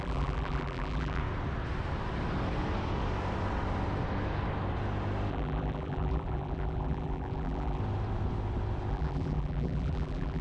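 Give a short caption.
Motorbike engine running while riding along a road, with wind noise on the microphone.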